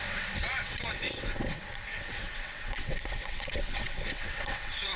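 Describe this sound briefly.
Wind and airflow noise on the camera of a tandem paraglider in flight, with faint, indistinct talk and a few sharp knocks on the camera mount.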